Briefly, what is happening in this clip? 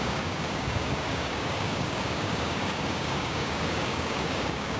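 A creek waterfall cascading over rock ledges and fallen logs: a steady, even rush of falling water.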